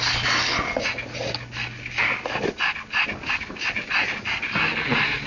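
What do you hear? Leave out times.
Pekingese dog panting, a quick, even run of short breaths through its open mouth.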